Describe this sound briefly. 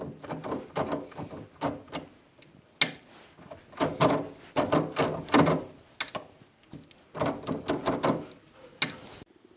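Baldwin privacy lever lock being worked by hand: a run of metal clicks, rattles and knocks from the lever, latch and trim. After a drop in level, four sharp single clicks follow.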